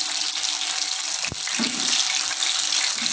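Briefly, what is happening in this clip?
Chicken pakoras frying in a pan of hot oil: a steady, dense sizzle.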